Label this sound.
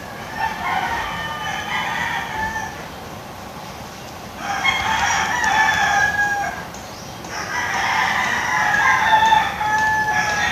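fowl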